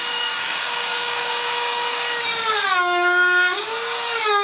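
Dremel rotary tool running with a steady high whine over a grinding hiss as it carves teeth into the whistle; its pitch sags for about a second nearly three seconds in and briefly again near the end as the motor slows under the load of the bit biting in.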